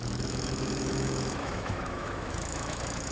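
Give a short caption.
Early Land Rover Series I's engine running as it drives slowly past.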